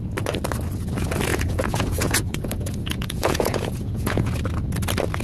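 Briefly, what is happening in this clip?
Tape-covered paper craft and a paper envelope crinkling and rustling as they are handled, in short irregular crackles and clicks.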